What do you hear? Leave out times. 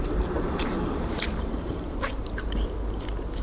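Close-miked chewing and wet mouth sounds of a person eating grilled fish and rice by hand, with many scattered small clicks and a few brief louder noisy bursts.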